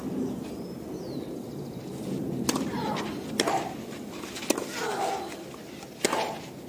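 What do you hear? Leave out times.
Tennis rally on a clay court.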